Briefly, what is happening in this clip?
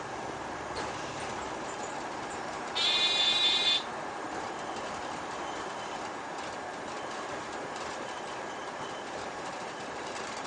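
Steady road and running noise inside a bus driving along a street.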